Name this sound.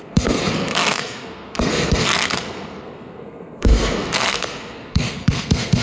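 fireworks cake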